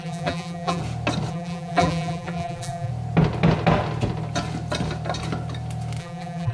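A spoon scraping and knocking against a stainless steel saucepan as rice is stirred while it toasts, with a cluster of sharper knocks about three seconds in. A steady low hum runs underneath.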